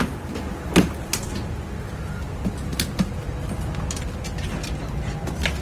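Steady low hum inside a parked airliner's cabin during boarding, with a few sharp knocks and clicks from bags and passengers moving through the door, the loudest about half a second in.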